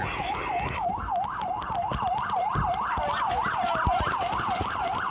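Emergency-vehicle siren in fast yelp mode, its pitch sweeping up and down about three times a second.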